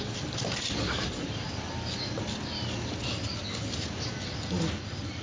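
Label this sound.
dogs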